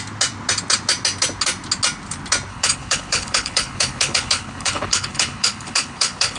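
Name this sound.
hydraulic crane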